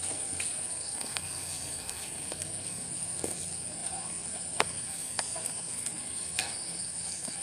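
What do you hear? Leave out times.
A steady, high-pitched night chorus of crickets and other insects, with scattered light clicks and knocks from footsteps in twigs and leaf litter.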